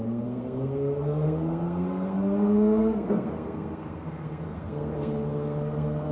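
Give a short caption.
Sport bike's loud exhaust accelerating.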